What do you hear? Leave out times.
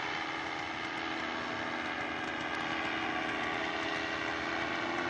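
Paramotor in flight.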